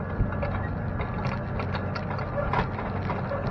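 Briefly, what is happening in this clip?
Steel shanks of a tillage implement dragging through soil.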